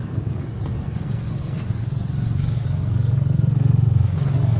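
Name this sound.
bird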